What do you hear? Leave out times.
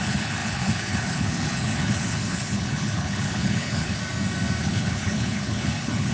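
Steady din of a large football stadium crowd, an unbroken low roar without distinct chants or claps.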